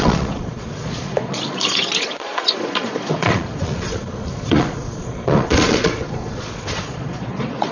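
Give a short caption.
Liquid cold-process soap batter, just past light trace, pouring and dripping from a stainless steel stockpot into a plastic pitcher, with several sharp knocks.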